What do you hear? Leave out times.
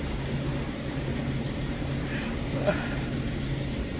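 Shop room tone.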